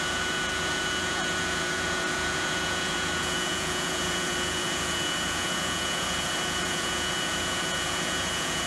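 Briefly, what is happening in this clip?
Fire-service truck machinery running steadily.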